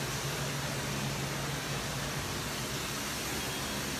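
Steady machinery noise on a dry cleaning plant floor: an even hiss with a constant low drone.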